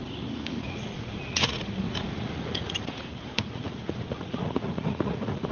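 A fire-starter rod struck over a tinder bundle: one sharp scrape about one and a half seconds in, then many small crackles and snaps as the dry tinder catches and dry twigs are pushed onto it.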